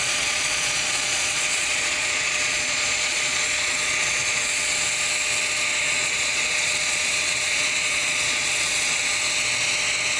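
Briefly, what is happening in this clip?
TIG welding arc on a steel pipe running steadily as the cap pass is laid.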